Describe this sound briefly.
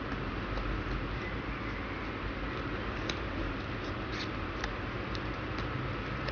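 Steady low rumble and hiss of background noise, with scattered small clicks and crinkles of a sheet of paper being folded and pressed by hand.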